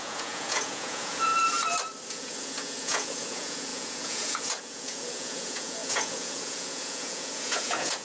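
Standing steam locomotive hissing steadily, with short sharp clicks every second or so and a brief high tone about one and a half seconds in.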